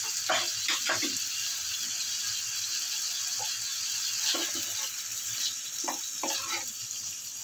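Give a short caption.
Chicken sizzling steadily in oil and gravy in a non-stick frying pan, with scattered sharp pops.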